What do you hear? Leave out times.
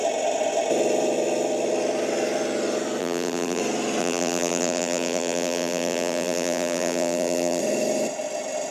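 Sound module of a Torro 1:16 Leopard 2A6 RC tank playing a simulated tank engine through its speakers.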